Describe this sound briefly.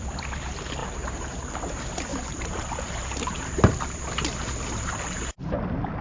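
Water splashing and lapping around a kayak under way, with wind on the microphone.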